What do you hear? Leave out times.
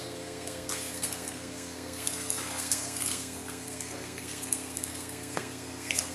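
Pool water splashing and dripping as a small child in a swim float moves through it and climbs out, over a steady low hum.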